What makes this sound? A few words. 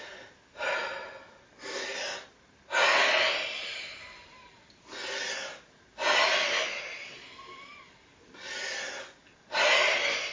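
breathing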